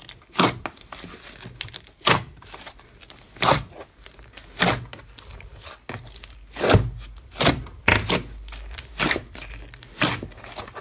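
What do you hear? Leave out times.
Slime kneaded and pressed by hand.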